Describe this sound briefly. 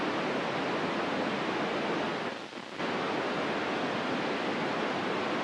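FM radio static: a steady, loud hiss from a handheld transceiver's speaker with the squelch open, while it listens on the ISS downlink and copies no station.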